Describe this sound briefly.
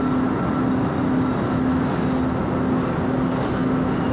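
Light-rail train running through an underground subway station: a steady, loud rumble with a pulsing low hum.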